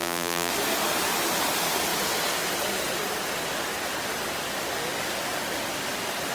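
Water gushing from several spouts and splashing into a pool: a steady rushing splash.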